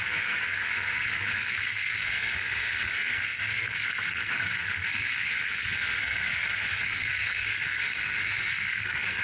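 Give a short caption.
Steady scraping hiss of a sled sliding over packed snow, with a low rumble of wind on the camera.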